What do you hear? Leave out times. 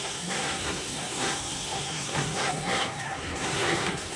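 Philips Topaz pick-and-place machine running: a steady hiss with a rapid, irregular clatter of clicks as the placement head moves and places parts.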